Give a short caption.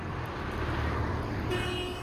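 Road traffic passing close by.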